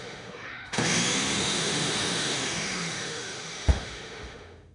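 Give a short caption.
Countertop blender motor blending a thick green smoothie with frozen fruit.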